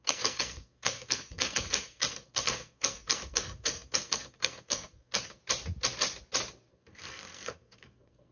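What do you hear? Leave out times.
Smith-Corona Coronet Automatic 12 electric typewriter typing a line: keys strike in quick runs over the steady hum of its motor.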